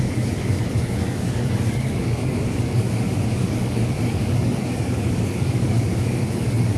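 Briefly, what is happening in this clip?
A steady low rumble under a faint hiss, with no distinct events.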